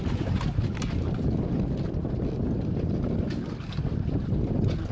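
Wind buffeting the microphone in a steady low rumble, with a few sharp clicks from hands and pliers working at the fittings of a stainless steel soda keg.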